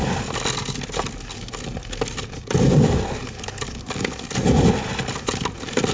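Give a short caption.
Powdered iron oxide pigment being sifted, a steady fine hiss.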